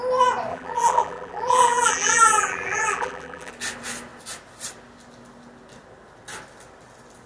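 A young child vocalizing in a high-pitched, rising and falling babble for about three seconds, then a few short crackles of wrapping paper being handled and torn.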